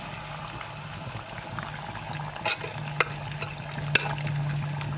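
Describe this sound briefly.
Potatoes deep-frying in a cast-iron pot over an open fire: a steady sizzling and bubbling with a spoon stirring and scattered sharp clicks.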